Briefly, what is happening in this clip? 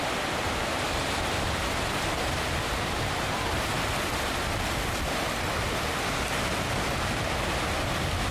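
Surf breaking and washing up the beach, with wind blowing on the microphone; a steady, unbroken noise throughout.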